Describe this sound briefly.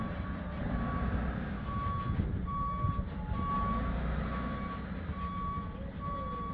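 A box truck's reversing alarm beeps at a steady pace over the low running of its diesel engine as the truck backs toward a ferry's loading ramp.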